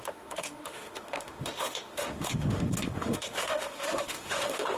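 Scissors cutting through the thin plastic wall of a milk bottle: a run of sharp, irregular snips and crunches, with the plastic bottle rustling as it is handled.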